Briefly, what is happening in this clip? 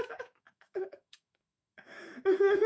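A man laughing hard in high-pitched bursts: a long wavering laugh, a short pause.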